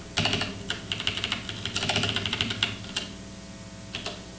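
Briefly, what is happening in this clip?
Computer keyboard typing.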